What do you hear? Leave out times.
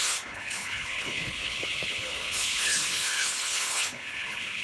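Hartnett 500mm electric log saw bench.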